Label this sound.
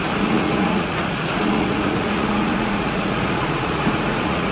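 tow truck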